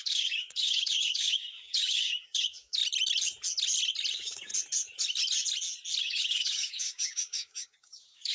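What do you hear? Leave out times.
A flock of budgerigars chattering: many chirps and warbles overlapping continuously, with a few brief lulls.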